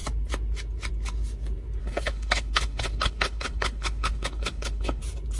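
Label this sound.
ink dauber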